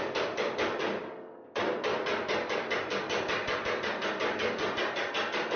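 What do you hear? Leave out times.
Panel hammer striking thin welded steel sheet over a hand-held dolly.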